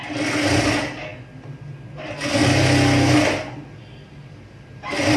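Industrial sewing machine stitching a seam on a blouse piece in three short runs, the middle one the longest, with brief stops in between.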